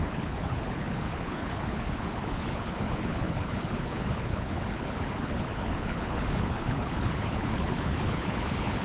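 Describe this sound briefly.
Ocean surf breaking and washing up a beach: a steady rushing noise with no distinct individual sounds.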